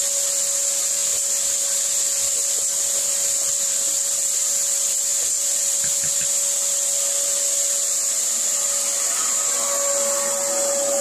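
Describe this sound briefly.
Shop vac running steadily with a constant whine, pulling air down through a colander of freshly roasted coffee beans to cool them, while the beans are stirred with a wooden spoon.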